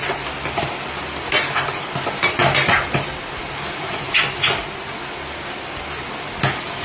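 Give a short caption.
Spatula stirring and scraping noodles in a frying pan, giving irregular clicks and scrapes against the pan.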